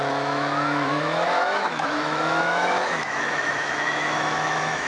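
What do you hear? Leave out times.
Motorcycle engine heard from the bike itself, accelerating and shifting up through the gears, its pitch climbing and dropping back with each shift, over steady wind and road noise.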